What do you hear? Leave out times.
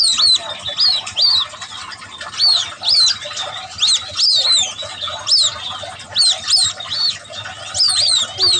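Hatchling birds, black downy white-breasted waterhen chicks with a quail chick among them, peeping without a break.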